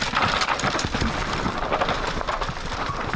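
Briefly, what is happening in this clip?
Mountain bike descending a rocky, loose-dirt trail: tyres crunching and skidding over dirt and stones with a dense, continuous rattle of knocks from the bike.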